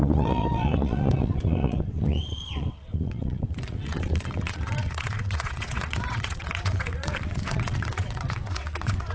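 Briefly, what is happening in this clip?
Several people's voices calling out over a heavy, steady low rumble.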